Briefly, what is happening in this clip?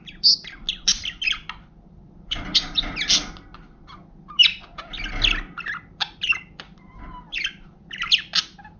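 Pet budgerigars chirping, many short high calls in quick runs with brief pauses between them.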